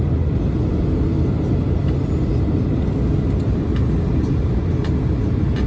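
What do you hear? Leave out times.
Steady low rumble of a Boeing 767-300ER's engines and airflow heard inside the passenger cabin in flight, with a few faint clicks.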